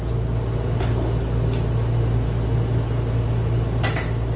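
A metal spoon clinks against a small bowl once, sharply, about four seconds in, after a fainter tap about a second in. Under it runs a steady low hum.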